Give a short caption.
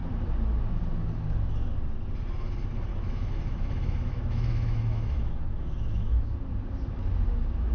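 City bus under way, heard from inside the passenger cabin: a steady engine rumble and road noise, with the engine note rising and falling a few times as it pulls and eases off.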